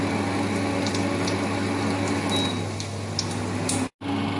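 Sausage frying in oil in a wok: a steady sizzle with scattered small pops of spitting oil over a steady low hum. The sound drops out for a moment about four seconds in.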